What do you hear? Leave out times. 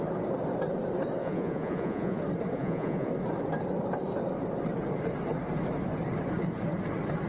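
Hermann Park miniature train's passenger cars rolling along the track, a steady rumble of wheels on rail with faint scattered clicks, heard from aboard an open car.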